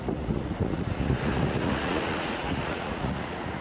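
Sea surf washing onto a rocky shore, the wash swelling around the middle, with wind buffeting the microphone in low rumbling gusts.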